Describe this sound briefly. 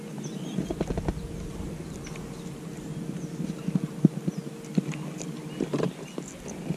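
Light, scattered knocks and clicks of gear and hull on a bass boat on calm water.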